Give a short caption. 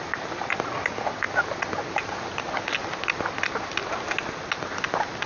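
A white rabbit crunching and chewing a crisp snack.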